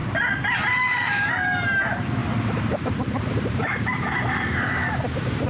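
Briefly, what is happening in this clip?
Gamefowl roosters crowing in turn.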